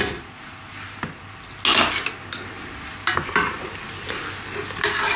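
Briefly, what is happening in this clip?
A fine-mesh metal sieve tapped against the rim of a stainless steel saucepan to knock out soaked millet: a quick run of about eight sharp metallic clicks.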